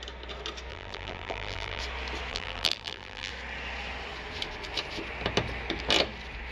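Sharp metallic clicks of a small screwdriver working at the end fitting of a VW Golf's tailgate gas strut, loudest about halfway through and twice more near the end, over a steady hiss and low hum.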